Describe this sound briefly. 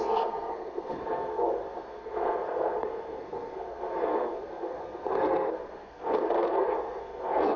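Handheld fetal Doppler's loudspeaker giving a loud, steady static hiss, with scratchy crackles and sweeps as the probe is moved over the pregnant dog's gelled belly in search of the puppies' heartbeats.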